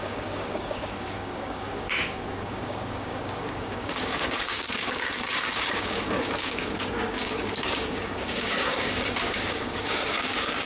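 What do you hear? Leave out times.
Aluminium foil crinkling as it is crumpled and pressed by hand around a glass bowl, in two spells.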